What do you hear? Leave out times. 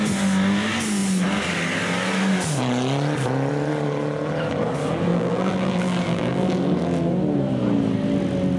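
Ford Sierra rally car's engine revving hard, the pitch repeatedly climbing and dropping.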